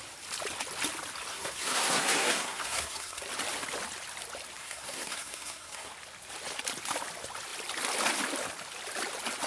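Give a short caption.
Small waves washing onto a beach shore.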